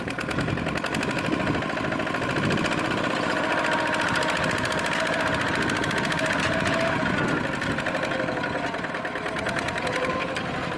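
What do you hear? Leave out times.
Kubota single-cylinder diesel engine of a two-wheel walking tractor chugging under load as it pulls a trailer of rice sacks.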